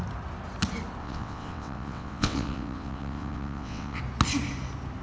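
Three sharp smacks of gloved strikes landing on Muay Thai pads, about two seconds apart, each with a short echo in the hall.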